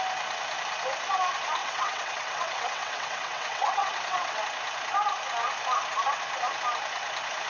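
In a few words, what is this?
station announcement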